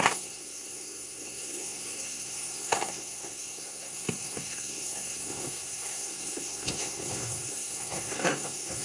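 Cooking oil heating in a wok before frying: a steady hiss with a few sharp pops scattered through.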